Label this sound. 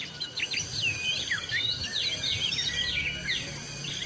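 birds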